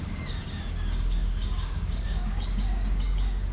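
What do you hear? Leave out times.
Birds chirping, many short chirps repeating in quick succession with a few higher trills, over a low steady rumble.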